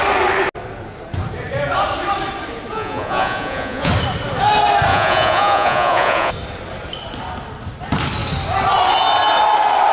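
Voices of players and spectators echoing in a gymnasium during a volleyball match, with a few sharp hits of the volleyball.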